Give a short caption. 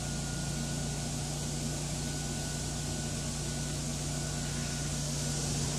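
Buffalo Turbine Cyclone gas-powered industrial leaf blower running steadily at full power: a loud engine drone with a thin high whine over a heavy rush of air, blowing leaves out of a roadside ditch.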